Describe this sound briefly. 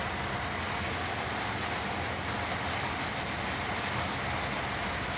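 Hino truck's diesel engine running steadily under way, with the rumble and rattle of the cab on a rough dirt road, heard from inside the cab.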